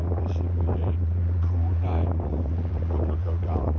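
Steady low drone of the ferry's engines at the back of the boat, with wind buffeting the microphone.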